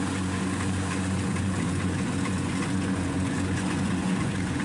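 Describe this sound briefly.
Kubota rice combine harvester's diesel engine running steadily at constant speed, a low, even hum.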